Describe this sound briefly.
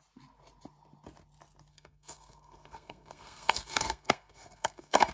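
A plastic blister pack is torn open from its cardboard backing card by hand, with bouts of crackling and crinkling plastic and tearing card.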